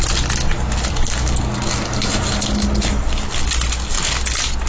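Foil trading card pack crinkling with quick, irregular crackles as it is handled and pulled open by hand.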